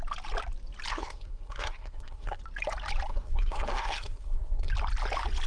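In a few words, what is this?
mud sloshing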